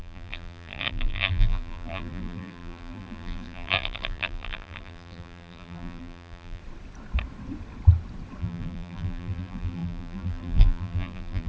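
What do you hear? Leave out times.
Muffled underwater sound picked up by a GoPro held just below the surface: a low, steady rumble of moving water.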